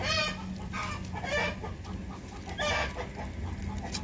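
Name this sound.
poultry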